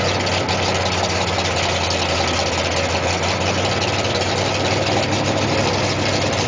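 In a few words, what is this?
vehicle engine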